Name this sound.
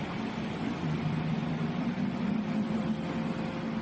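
truck engine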